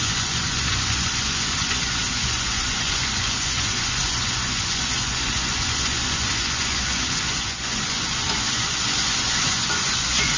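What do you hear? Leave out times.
Pork belly sizzling in soy and oyster sauce in a nonstick frying pan, a steady hiss, stirred now and then with a wooden spatula.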